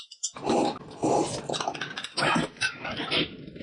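People slurping and sipping corn porridge from spoons: a string of short, irregular slurps.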